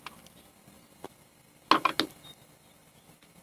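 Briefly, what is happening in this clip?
A few scattered light clicks.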